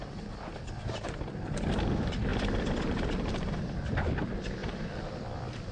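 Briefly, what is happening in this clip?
Mountain bike riding fast down a dirt trail: tyres rolling over dirt and dry leaves and the bike clattering with frequent sharp knocks over bumps, under heavy wind rush on the camera's microphone.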